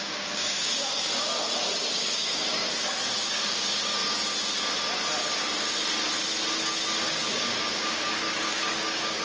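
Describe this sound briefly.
Steady mechanical running noise in a workshop: an even hiss with a faint low hum under it, holding the same level throughout.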